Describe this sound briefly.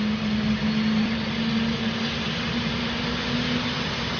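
Air ambulance helicopter's turbine engines starting and spooling up before take-off.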